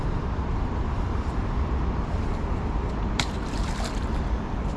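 Water sloshing and trickling at the canal's edge over a steady low rumble, with one sharp click about three and a half seconds in.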